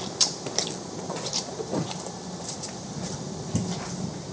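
Footsteps on wet concrete, shoes squeaking and scuffing in a string of short, irregular squeaks over a faint steady hum.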